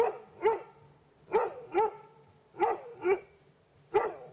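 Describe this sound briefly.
Collie barking repeatedly at a garter snake, about a dozen sharp barks, mostly in quick pairs.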